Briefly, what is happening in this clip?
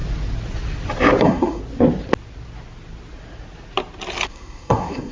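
Rusty, dismantled bench vise parts set down one after another into a plastic tray: three short bursts of knocks and clatter, with single sharp clacks among them.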